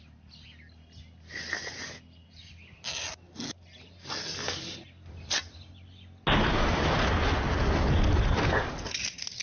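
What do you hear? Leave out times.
Sharp clicks and knocks of bamboo and wood as homemade bamboo slingshot toys are handled, loaded and fired.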